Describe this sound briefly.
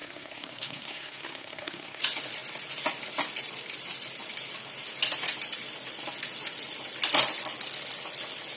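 Bicycle drivetrain spinning in place.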